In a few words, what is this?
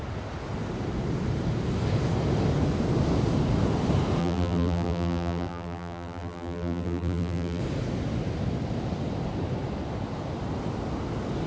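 ocean waves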